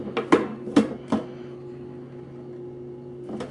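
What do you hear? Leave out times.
Wooden spatula stirring cornstarch-coated beef strips in a roaster crock, knocking and scraping against the pot's sides in irregular clicks.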